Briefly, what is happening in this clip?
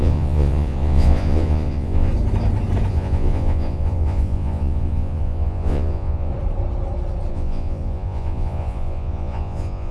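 Volvo B9TL double-decker bus under way, heard from inside.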